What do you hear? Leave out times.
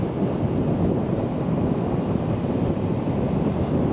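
Car driving and accelerating.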